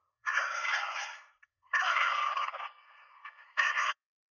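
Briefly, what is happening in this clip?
Domestic turkeys gobbling.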